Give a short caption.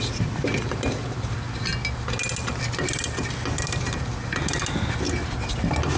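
Light, irregular metallic clicks and taps from the parts of an Edelbrock carburetor being handled as the brass float is fitted back onto the air horn, over a steady low hum.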